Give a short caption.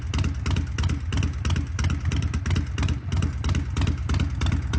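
2021 Harley-Davidson Iron 1200's air-cooled 1200 cc V-twin starting from cold through Vance & Hines Shortshots exhaust.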